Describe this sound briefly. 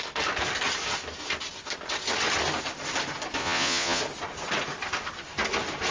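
Newspaper crumpling and rustling as paper and kindling are stuffed into a small barrel wood stove to start a fire.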